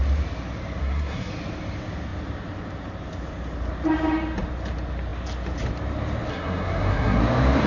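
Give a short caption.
Kubota U48-4 mini excavator's diesel engine running.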